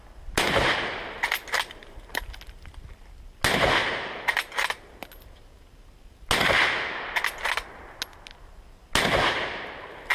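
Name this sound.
rifle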